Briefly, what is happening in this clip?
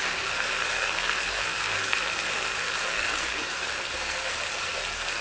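Small DC toy motor running steadily with a high whine, driving a homemade mini water pump through a rubber-band belt and pulleys.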